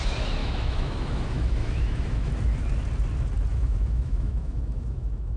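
A steady, low rumbling noise with no clear pitch, growing duller and fading away near the end.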